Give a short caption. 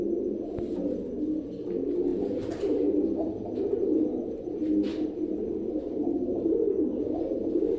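Domestic pigeons cooing continuously, their low warbling coos overlapping without a break.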